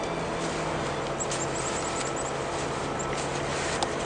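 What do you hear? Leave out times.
Gloved hand packing snow into the open top of a glass evacuated solar tube: soft crunching and scraping of snow.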